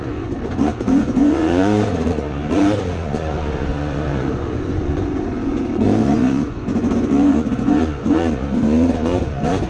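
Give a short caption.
Dirt bike engine revving up and dropping back again and again as the rider works through the gears on a rough trail, heard from on the bike.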